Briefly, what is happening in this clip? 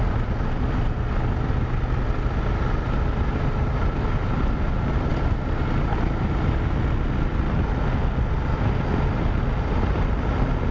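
BMW F850GS Adventure's parallel-twin engine running steadily at cruising speed on a dirt road, under a continuous rush of wind and road noise.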